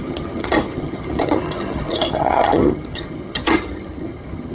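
A handful of light, irregular clicks and taps from metal model-kit parts shifting against each other in the fingers while being held together for glue to set; the loudest come a little past the middle.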